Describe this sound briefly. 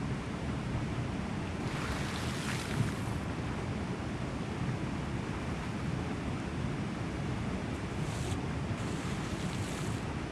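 Shallow forest stream rushing steadily over rocks and small cascades.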